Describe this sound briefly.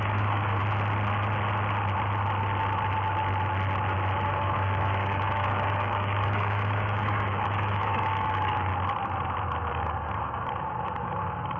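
Motorcycle engine running while riding, with wind rushing past the microphone. The engine note rises and falls with the throttle.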